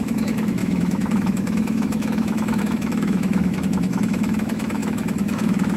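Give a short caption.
Boat engine running steadily under way, an even low hum that holds level throughout.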